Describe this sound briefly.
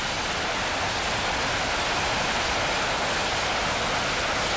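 English Electric Lightning's Rolls-Royce Avon turbojets running at high power.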